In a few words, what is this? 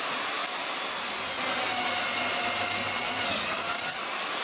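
electric drill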